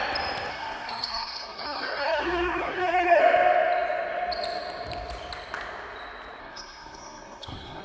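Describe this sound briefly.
Indoor futsal play in an echoing sports hall.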